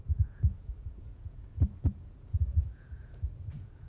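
Microphone handling noise: a series of dull low thumps, with two sharp knocks about a quarter second apart near the middle.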